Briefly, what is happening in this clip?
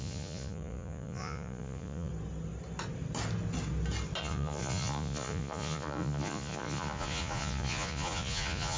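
Chilli powder and spices frying in oil in a stainless steel pan, with a spoon stirring and scraping against the pan in many quick clicks.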